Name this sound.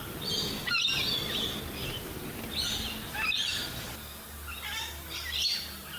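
bird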